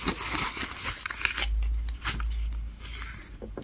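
Clear plastic binder pouches crinkling and rustling as a hand handles them, with a scatter of small clicks and taps.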